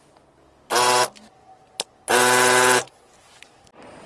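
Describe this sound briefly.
Small battery-powered DC motor of a homemade pump switched on in three short bursts.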